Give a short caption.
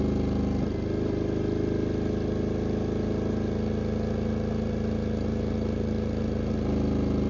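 Suzuki V-Strom 1000's 90-degree V-twin running through an LCI Parts Twin End carbon aftermarket exhaust. Its pitch dips and settles again several times.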